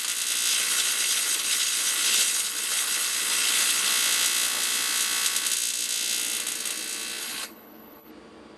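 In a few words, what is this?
TIG welder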